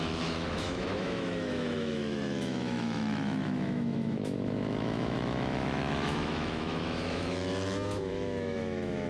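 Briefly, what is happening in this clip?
Yamaha R15 V3 motorcycle engine at track speed, revs climbing and falling several times with gear changes.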